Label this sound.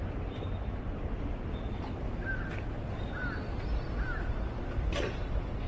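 crow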